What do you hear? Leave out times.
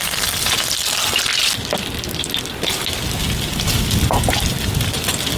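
Hotteok, Korean sweet filled pancakes, sizzling in oil on a flat griddle.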